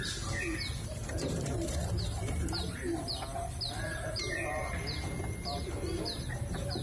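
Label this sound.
chirping animal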